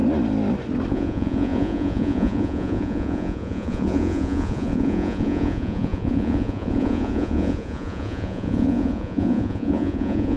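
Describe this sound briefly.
Dirt bike engine running as the bike is ridden, its pitch rising and falling with the throttle.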